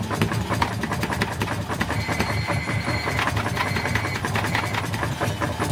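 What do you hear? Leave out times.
Power hammer pounding red-hot steel on its die in rapid, steady blows as an axe head is forged, with a high metallic ring that comes and goes.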